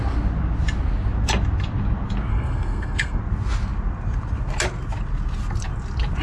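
Scattered sharp clicks and taps as the drum brake shoe and its hold-down pin are handled and seated against the backing plate. They come over a steady low background rumble, with the loudest click about four and a half seconds in and a short scraping rustle near the end.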